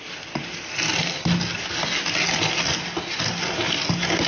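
A wooden stick stirring soil into water in a glass tumbler: irregular knocks and clicks of the stick against the glass, with the swirling of the muddy water, starting about a second in.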